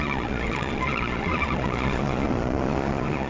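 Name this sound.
wind and surf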